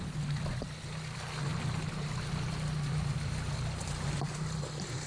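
Outboard motor running steadily at low speed, a low hum under the wash of water splashing along the hull. A short knock sounds about four seconds in.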